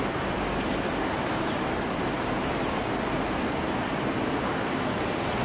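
Steady rushing noise, even in level throughout, with no distinct knocks or clinks standing out.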